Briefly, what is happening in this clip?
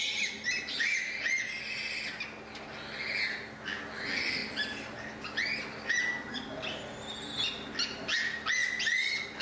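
A litter of young piglets squealing at the sow's teats: a dense, continuous stream of short, high, overlapping squeals, with a steady low hum underneath.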